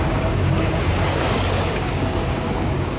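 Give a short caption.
Concrete mixer truck running with its drum turning while wet concrete pours down the chute into the discharge pipe.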